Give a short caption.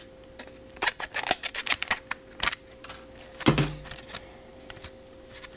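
Scissors snipping through a stiff plastic clamshell blister pack, the plastic crackling and clicking in repeated bursts as it is cut and pried open.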